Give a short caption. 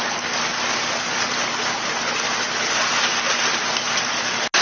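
Churning, aerated water in a fish-transport tank full of trout.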